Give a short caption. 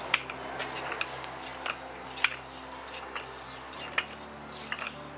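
Daytona 3-ton low-profile hydraulic floor jack being pumped up.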